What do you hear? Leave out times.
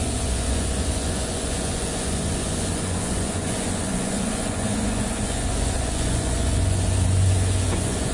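Compressed air hissing steadily through a hose into a large tractor inner tube, inflating it so the puncture can be found, over a steady machine hum.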